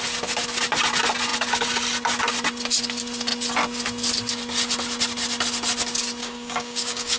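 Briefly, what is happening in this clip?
A paintbrush's bristles stroking back and forth over a wet painted six-panel door, in repeated swishing strokes with short pauses and a few sharp knocks, over a steady low hum.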